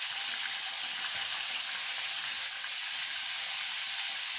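Tilapia pieces frying in hot oil in a wok: a steady, loud sizzle.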